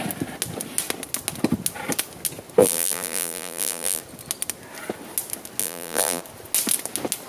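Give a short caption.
Small campfire of kindling and split wood crackling, with frequent sharp pops at irregular intervals.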